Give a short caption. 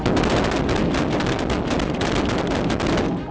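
Several shotguns fired by a party of goose hunters in a rapid, overlapping volley: many shots packed closely together.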